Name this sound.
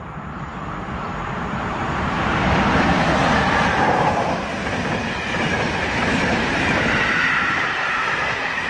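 train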